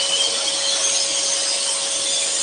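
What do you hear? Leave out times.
Axminster Trade AT406SS scroll saw running steadily, its Pegas number 4 spiral blade cutting through a 10 mm wooden panel: a steady hum over an even, hissy sawing noise.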